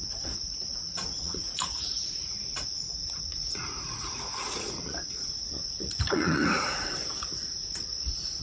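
Insects droning steadily at one high pitch, faint. A single click comes about one and a half seconds in, and a brief louder noise about two-thirds of the way through.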